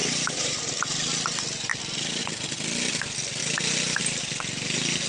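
Small youth ATV engine running steadily, its hum swelling and fading as the quad circles. About ten short, high chirps come at irregular half-second gaps over it and are the loudest sounds.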